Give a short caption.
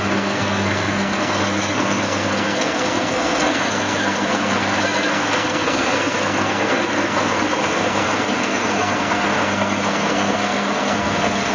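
Kubota DC-60 rice combine harvester running at working speed while cutting rice: a steady diesel engine drone with the even mechanical rush of the cutting and threshing gear.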